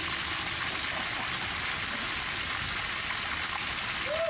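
Water gushing steadily from open drain valves at the base of full plastic rain tanks and splashing onto wet grass, the tanks being emptied at full flow. A brief short tone sounds once near the end.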